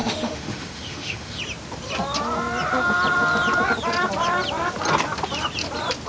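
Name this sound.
chickens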